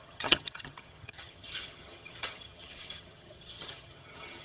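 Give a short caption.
Room tone with a steady low hum and a few scattered light knocks and clicks.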